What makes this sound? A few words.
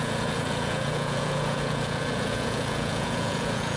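motor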